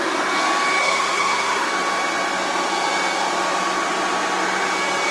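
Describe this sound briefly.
Corded electric leaf blower running steadily, a loud motor whine over a constant rush of air, blowing over a horse's wet coat to dry it. Its pitch shifts slightly as the nozzle is moved around.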